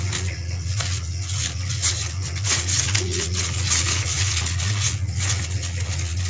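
Red crepe paper rustling and crinkling softly as it is handled and gathered by hand, over a steady low electrical hum.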